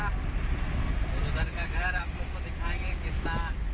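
Ambulance van driving, its engine and road rumble steady inside the cab, with a man's voice over it in several short phrases.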